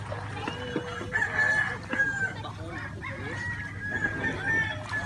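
A rooster crowing, over a steady low hum.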